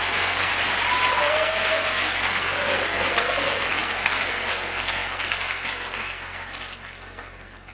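Large congregation applauding together, with a few voices calling out over the clapping; the applause slowly dies away toward the end.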